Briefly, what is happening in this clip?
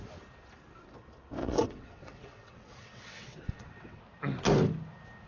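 Latch clicks and metal clunks as a Land Rover Defender's bonnet is released and lifted open.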